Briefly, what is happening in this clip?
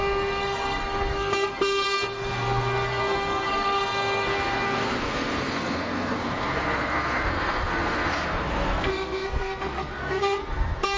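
Lorries in a passing convoy sounding their air horns: long held blasts and bursts of quick repeated toots, over the engine and tyre noise of the passing trucks.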